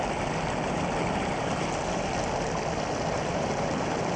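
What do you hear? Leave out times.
Water spilling over a small concrete weir, a steady rushing.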